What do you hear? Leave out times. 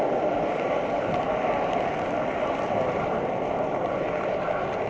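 Model train running along the layout's track, a steady rolling rumble of its wheels and drive heard close up from a camera riding on the train.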